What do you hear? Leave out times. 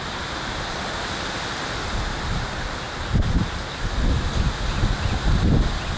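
Steady outdoor background hiss with a few short, low thumps of wind buffeting the microphone.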